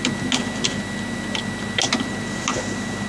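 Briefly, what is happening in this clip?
Light, irregular plastic clicks from a Lego-brick rifle mechanism being worked by hand, about a dozen in all.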